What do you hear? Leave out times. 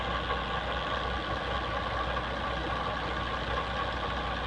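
Boat engine running steadily in the engine room beside the Mercury Zeus pod drive, run as a leak test of the refitted hydraulic pressure sensor.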